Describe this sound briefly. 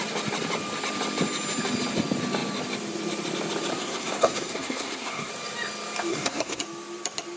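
Chisel and mallet cutting a notch into a wooden beam.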